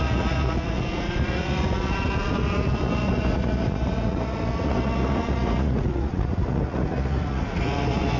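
Racing kart's engine heard from onboard, running hard at full throttle with its pitch climbing steadily for about six seconds as it pulls up through the revs. The pitch falls off sharply as the revs drop, then climbs again near the end as it picks back up.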